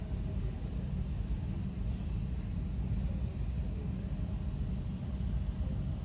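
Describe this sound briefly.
Steady outdoor ambience: water running from a small waterfall into a pool over a steady low rumble, with insects trilling continuously and high-pitched.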